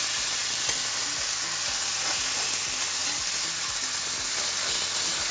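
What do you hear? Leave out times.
Smashed beef burger patties sizzling steadily on a hot cast-iron griddle, just flipped, with faint scattered crackles.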